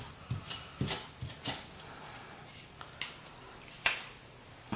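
Knife blade tapping on a wooden table as it cuts plantain leaves: a few light ticks about every half second, then a couple of single ticks, and a louder burst of knocking and scraping near the end.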